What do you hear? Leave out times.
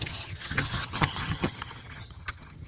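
Stickers being peeled from a sticker sheet and pressed onto paper planner pages: soft paper rustling with irregular light taps and clicks from fingertips and nails.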